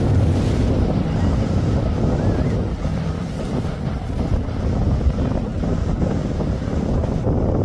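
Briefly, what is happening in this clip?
Powerboats running at speed, engines going over the splash and hiss of hull spray on choppy water. Wind buffets the microphone.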